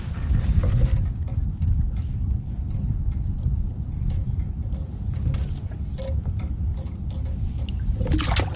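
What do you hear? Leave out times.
Wind rumbling on the microphone, with scattered knocks and clicks from fishing gear and the plastic kayak being handled.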